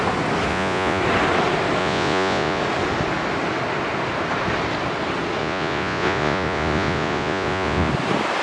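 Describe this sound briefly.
Small ocean waves breaking and washing up a sandy beach.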